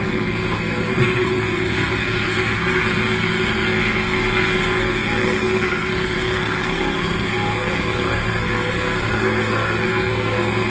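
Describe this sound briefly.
Plate compactor running steadily as it compacts a layer of the gravel footpath base: a continuous, even engine drone with a low hum.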